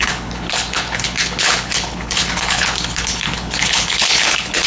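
Clear plastic packaging crinkling and crackling in irregular bursts as hands pull an ink cartridge out of its bag.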